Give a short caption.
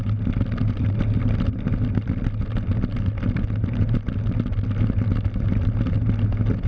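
Steady wind rush and rumble on a bike-mounted GoPro as a cyclocross bike rides fast over dirt and grass, with many small clicks and rattles from the tyres and bike over the rough ground.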